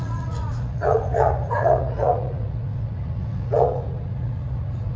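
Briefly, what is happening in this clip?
Rottweiler barking repeatedly in quick bunches of several barks, with short pauses between bunches, over a steady low hum.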